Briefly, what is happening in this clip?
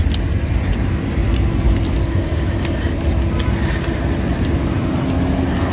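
Steady low rumble of a motor vehicle running.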